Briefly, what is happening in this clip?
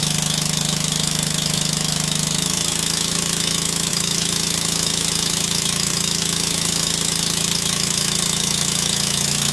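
Single-cylinder Briggs & Stratton small engine with a see-through glass head, running hard under load from a homemade disc-brake dynamometer during a horsepower run.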